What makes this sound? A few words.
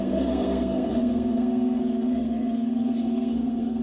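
machine hum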